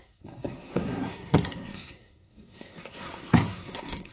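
A few sharp knocks and clunks of handling close to the microphone, the loudest about one and a half seconds in, with faint rustling between them.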